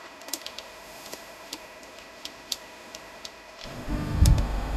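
Knife slicing sweet potato on a plastic cutting board: a string of light clicks as the blade cuts through and taps the board. About three and a half seconds in, a sudden loud low noise starts and slowly fades.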